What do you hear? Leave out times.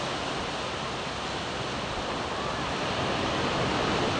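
Steady rushing of surf breaking on a beach, mixed with wind, slowly swelling and easing, with a few brief knocks.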